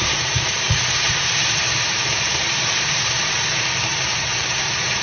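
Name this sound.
frying pan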